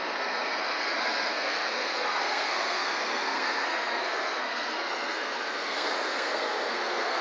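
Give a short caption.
Heavy ground-swell surf breaking over a harbour breakwater and surging through the harbour basin: a steady, continuous rush of churning water and spray.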